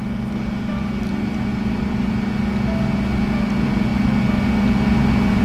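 Steady low motor hum, slowly growing louder.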